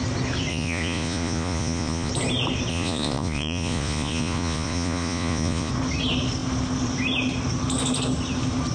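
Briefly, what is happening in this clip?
A bird calling in the forest.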